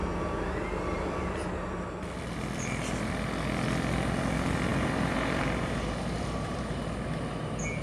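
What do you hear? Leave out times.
Highway traffic with buses and trucks driving past, engines and tyres running steadily.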